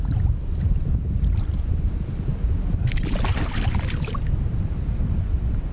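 Wind rumbling on the microphone, with a splash of water about two and a half seconds in lasting just over a second as a small caught fish thrashes at the surface in shallow water while held by hand for release.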